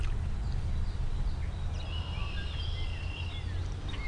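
Outdoor ambience: a steady low rumble with small birds chirping faintly now and then, several short falling chirps in the middle.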